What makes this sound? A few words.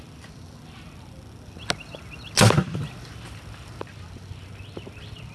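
air rifle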